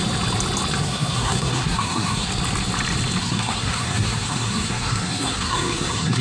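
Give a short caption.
Whirlpool ADG 2020 FD dishwasher running, with water trickling steadily inside it over a low hum. The machine has a leaking motor diverter valve, the fault behind its F6 E4 error.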